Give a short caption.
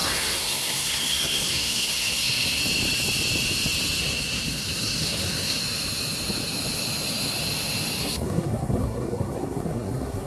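F-15E Strike Eagle jet engines running on the ground: a steady high turbine whine over a loud rushing hiss.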